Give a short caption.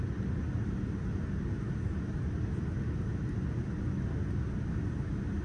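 Steady low roar inside the cabin of a Boeing 787-10 airliner, engine and airflow noise heard from a window seat while the jet descends toward landing.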